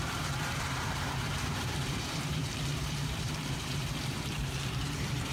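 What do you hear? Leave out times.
Steady road and rain noise heard from inside a small vehicle's enclosed cab as it travels a wet road, over a constant low hum from its drive.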